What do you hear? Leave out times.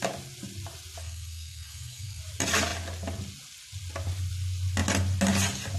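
Cauliflower florets dropped into a metal wok of cooking vegetables.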